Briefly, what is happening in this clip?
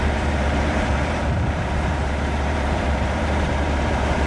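Caterpillar 3406 inline-six diesel engine of a vactor truck running steadily with a strong low drone, powering the hydraulics that tip the dump bed up.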